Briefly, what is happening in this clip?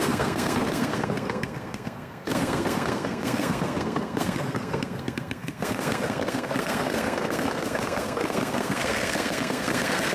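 A 128-shot fireworks cake firing: a rapid, continuous barrage of tube launches and aerial bursts. It comes in several runs with brief lulls between them.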